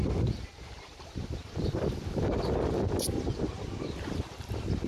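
Gusty wind buffeting the microphone in uneven rumbling surges, with a single sharp click about three seconds in.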